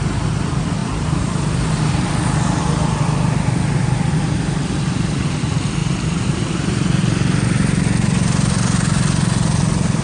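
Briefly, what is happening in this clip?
Road traffic passing by: a steady low engine rumble with several vehicles going past one after another.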